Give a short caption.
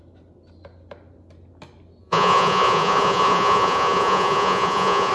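A few faint clicks.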